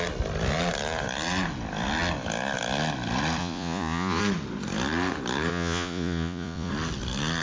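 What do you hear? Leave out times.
The GP-123 engine of a 103-inch Pilot-RC Laser radio-controlled aerobatic plane in flight, its pitch swinging up and down again and again as the plane manoeuvres and passes overhead.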